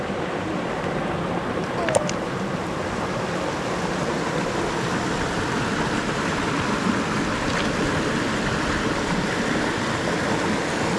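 A shallow rocky river flowing, a steady wash of water, with two light clicks, one early and one near the end.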